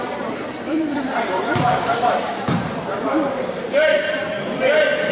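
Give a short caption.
A basketball bouncing on a gym floor several times, with brief high sneaker squeaks and players' voices calling out in the hall.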